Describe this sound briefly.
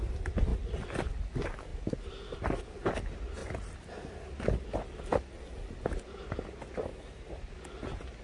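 Footsteps of a person walking down a dirt trail and its timber steps, a steady run of short scuffs and thuds.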